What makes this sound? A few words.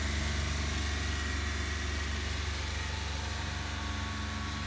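truck engine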